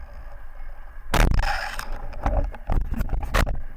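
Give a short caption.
Underwater sound picked up by a spearfisher's camera: a low rush of water against the housing with a faint steady hum, broken by scattered knocks and louder rushing bursts.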